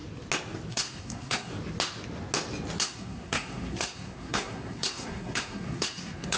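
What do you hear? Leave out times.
Hand forging.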